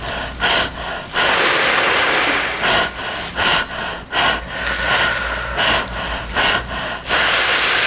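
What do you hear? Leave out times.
A man taking deep breaths and blowing them into the mouth of a large clear plastic bag to inflate it.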